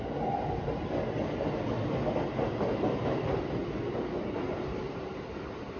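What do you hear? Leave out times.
Keikyu electric train pulling out of the platform.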